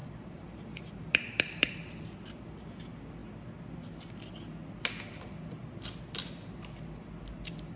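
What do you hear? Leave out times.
Hard plastic toy doctor-set pieces clicking and tapping as they are handled and set down on a wooden table.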